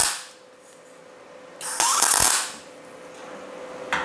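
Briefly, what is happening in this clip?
MIG welder laying short tack welds of 6 mm round bar onto sheet-steel wheel-arch edge.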